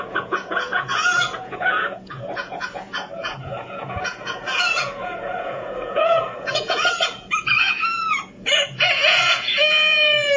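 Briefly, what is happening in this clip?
A flock of chickens clucking and squawking.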